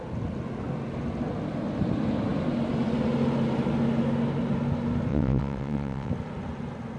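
A minivan passing close alongside a bicycle: its engine hum and tyre noise swell over a few seconds, then fade as it pulls ahead, with wind on the microphone. A brief thump comes about five and a half seconds in.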